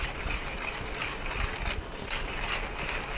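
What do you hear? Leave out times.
Timemore Chestnut C2 hand coffee grinder being cranked steadily, its steel conical burrs crunching coffee beans at the finest grind setting.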